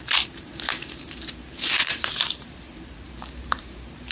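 Small clear plastic bag of round diamond-painting drills handled between the fingers: a few short, faint crinkles and clicks, with a small cluster about two seconds in.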